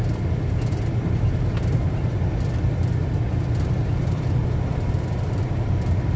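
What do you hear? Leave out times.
Semi truck's diesel engine running steadily at low speed, heard from inside the cab, with tyre noise from a dirt road and a few brief rattles.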